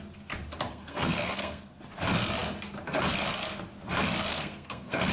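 Dnepr MT16 sidecar motorcycle's flat-twin engine being kick-started over and over, about one kick a second, each a short rush of cranking noise without the engine settling into a run. The owner thinks no fuel is reaching the newly fitted PZ30 carburetors.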